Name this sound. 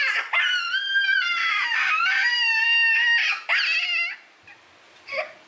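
laughter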